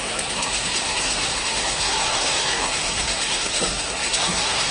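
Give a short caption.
Multi-spindle drilling machine running as it drills holes in cast aluminium motorcycle wheel hubs, with a steady mechanical whirr and rattle of metal parts.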